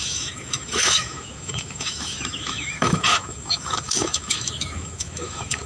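Scattered light clinks and knocks of steel hydraulic-cylinder parts and seal rings being handled during a seal change on a PC200 excavator boom cylinder, with one sharp clink about four seconds in.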